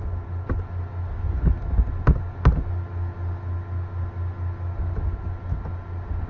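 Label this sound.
mouse click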